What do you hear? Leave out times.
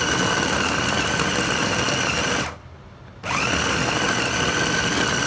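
Electric chopper motor running with a steady whine as it grinds raw mutton with green chillies, coriander and spices into keema.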